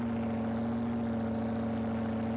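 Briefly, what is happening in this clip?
Ferguson tractor engine running loud and steady under load while plowing, through tall open exhaust stacks.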